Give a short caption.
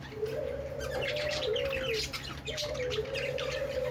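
A cage of budgerigars chattering and chirping.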